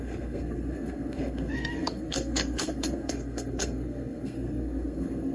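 A cat gives two short, faint meows a little over one and a half seconds in, among a quick run of light clicks and taps, and starts another meow right at the end.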